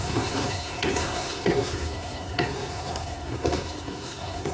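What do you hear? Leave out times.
Wooden spatula stirring a simmering tinda masala curry in an aluminium kadai. The gravy sizzles steadily.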